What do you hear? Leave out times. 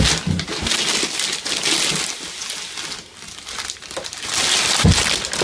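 Clear plastic bag crinkling and rustling in irregular strokes as a boxed network storage unit is slid out of it.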